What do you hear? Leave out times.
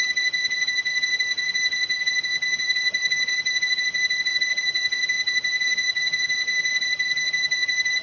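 Kaiweets ST600Y multimeter's beeper sounding a live-voltage alert.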